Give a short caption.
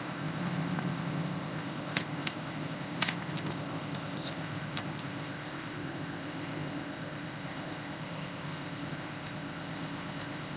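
Prismacolor coloured pencil scratching on cardstock in fast, fine strokes, over a steady low hum.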